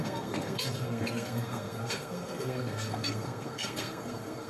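Glasses and cutlery clinking in a club room between songs, with a couple of sharp clinks about a second in and near the end, over a faint steady hum.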